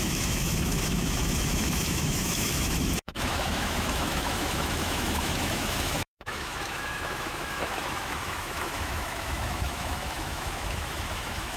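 Muddy rainwater runoff splashing down a rocky slope as a small waterfall and running over gravel as a shallow stream: steady rushing water. It is broken by two brief cuts to silence, about two and a half and five and a half seconds in, and gets quieter after each.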